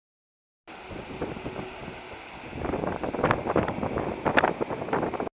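Wind buffeting the camera microphone, growing louder and rougher in the second half, with the sound cutting out completely for about a second near the start and again near the end.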